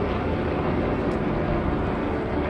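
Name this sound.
propeller airplane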